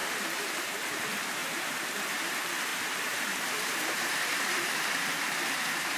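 Small hail mixed with rain falling on concrete and the surroundings, a steady dense hiss.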